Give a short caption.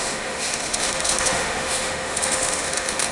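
Scissors snipping through a 3D Bondo transfer and its transfer sheet, trimming off the excess in a series of short, crisp cuts that come in small runs.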